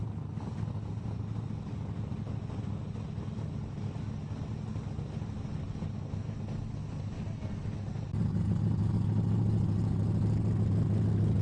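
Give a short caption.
Drag-race engines idling steadily at the starting line, chiefly the nitrous small-block Ford V8 in a Fox-body Mustang.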